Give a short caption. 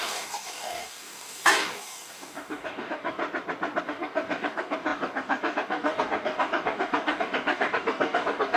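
Vale of Rheidol narrow-gauge 2-6-2 tank steam locomotive working hard with a freight train, its exhaust beating fast and evenly and growing louder as it comes nearer.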